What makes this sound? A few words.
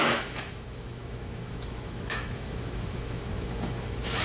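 power driver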